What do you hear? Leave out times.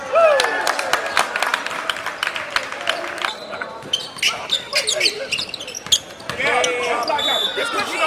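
Basketball dribbled and bouncing on a hardwood gym floor in sharp repeated thuds, with indistinct voices of players and spectators calling out, all echoing in the large gym.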